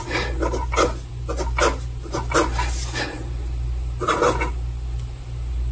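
Pilot Juice gel pen scratching softly on lined notebook paper as numbers are written: a quick run of short strokes, a pause, then a few more strokes about four and a half seconds in, over a low steady hum.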